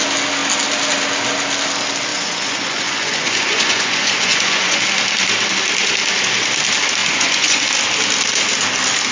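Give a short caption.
Roco H0e model of the ÖBB 1099 locomotive running a train of coaches around a small layout: the model's motor hums steadily over a constant fine rattle and clicking of small wheels on the track.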